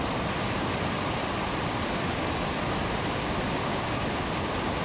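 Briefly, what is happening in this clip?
Mountain waterfall stream rushing steadily over rocks: a loud, even roar of white water.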